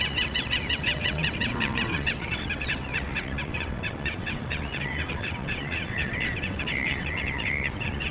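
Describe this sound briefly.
Dawn chorus.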